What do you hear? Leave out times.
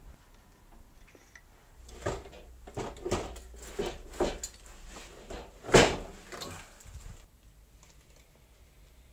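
Irregular metallic clicks and knocks from dismantled Ural motorcycle parts being handled and worked with hand tools. They come in clusters.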